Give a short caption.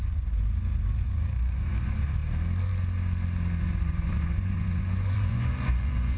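Kawasaki Teryx side-by-side's V-twin engine running under load on sand dunes, its pitch rising and falling again and again as the throttle is worked.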